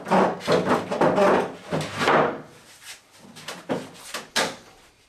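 Wood being handled: a run of knocks and scraping, then two sharp knocks near the end.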